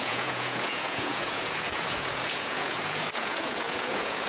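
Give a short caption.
Steady rain falling on umbrellas and wet cobblestone paving.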